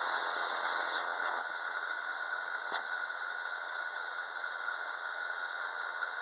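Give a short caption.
River rapids rushing over rocks: a steady hiss of water.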